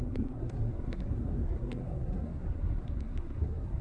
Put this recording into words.
On the coast, Stone area, Place the contact microphone in the stone crevice, Zoom H6+ contact mic